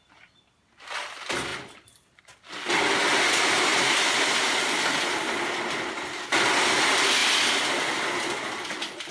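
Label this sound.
stones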